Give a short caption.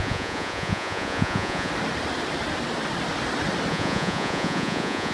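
Steady rush of surf breaking on a sandy beach.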